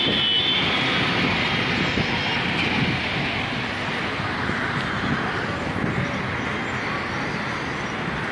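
Busy road traffic below, a steady wash of engines and tyres from buses, cars and motorbikes. A vehicle horn sounds briefly right at the start.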